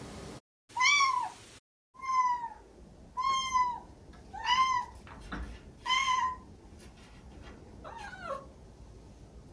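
A young silver tabby-and-white cat gives six short, chirpy meows about a second apart, each rising and falling in pitch; the last one slides down. These are the calls of a cat asking to be let through a closed gate.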